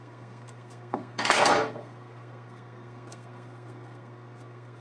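A short metallic clatter about a second in, lasting under a second, as metal parts are handled at the ATV's aluminium radiator and scoop. A steady low hum runs underneath.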